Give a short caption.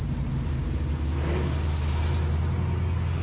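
Pickup truck engines idling, with about five short throttle revs, each a quick rise in pitch.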